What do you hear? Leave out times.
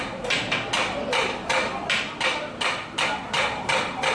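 Metal spatula chopping shawarma meat in a griddle pan.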